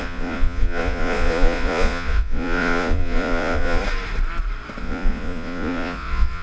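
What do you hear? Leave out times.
Off-road dirt bike engine revving up and down over and over as it is ridden hard along a rough trail, with the chassis rattling and knocking over the bumps.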